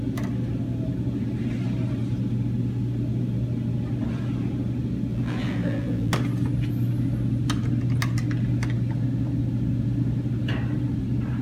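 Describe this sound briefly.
Light, scattered clicks and knocks of plastic toy kitchen bowls and pieces being handled, over a steady low hum.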